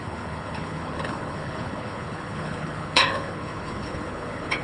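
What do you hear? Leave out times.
Ice-fishing gear knocking and clattering as it is lifted out of a hard plastic sled and set down.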